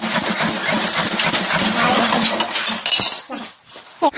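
13 hp single-cylinder Hatz diesel engine turned over fast by hand crank, a rapid metallic clatter of clicks over a steady hum, without catching: a failed cold start. The cranking stops about three seconds in.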